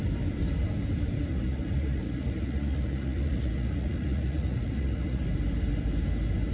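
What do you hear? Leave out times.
Airplane taking off.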